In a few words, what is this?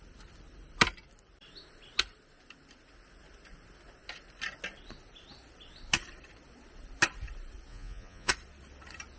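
chopping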